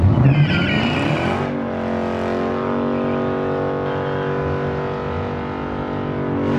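A car engine revs up quickly, with a high tyre squeal, then is held at a steady high rpm for several seconds as the tyres spin in a burnout.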